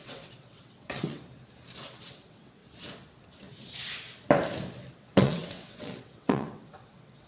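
Spatula stirring thick cake batter in a plastic bowl and knocking against the bowl: soft knocks and scrapes at first, then three sharp knocks about a second apart in the second half.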